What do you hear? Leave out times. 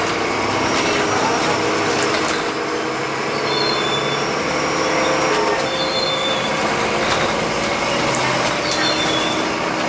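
Cabin sound inside an Alexander Dennis Enviro400 double-decker bus on the move: the engine and drivetrain run under a steady rumble of road noise, with whines that rise, hold and fall in pitch as the bus speeds up and slows down.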